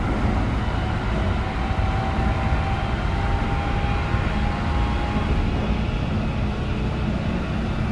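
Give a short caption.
Inside a Keikyu New 1000 series train with Siemens GTO inverter traction: steady rumble of the car running on the rails.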